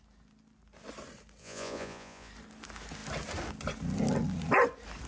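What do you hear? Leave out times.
Small dog barking in play.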